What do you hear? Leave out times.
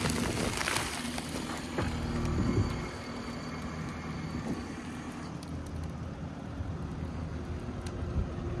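Diesel engines of farm machinery running steadily, heard in several short clips joined by abrupt cuts.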